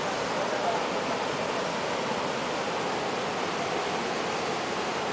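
Waterfall on a river, cascading over rock steps: a steady, unbroken rush of falling water.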